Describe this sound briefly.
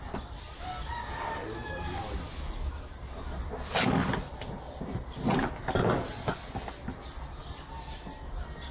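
A rooster crowing.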